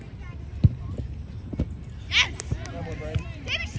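Youth soccer players shouting high-pitched calls across the field, with one sharp knock just under a second in and a steady low wind rumble on the microphone.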